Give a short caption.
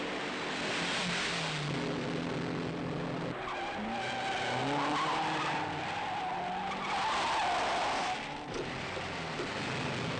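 Car chase: car engines revving hard, rising in pitch again and again, with tyres squealing and skidding on the turns.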